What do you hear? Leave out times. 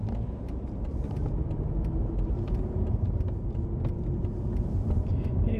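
Car driving, heard from inside the cabin.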